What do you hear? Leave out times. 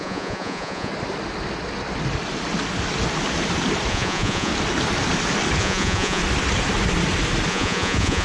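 Small brook running over a shallow stony riffle: a steady rush of flowing water that grows gradually louder.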